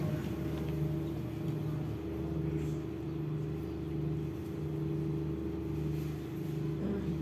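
A steady low hum with a slow, regular pulse about once a second.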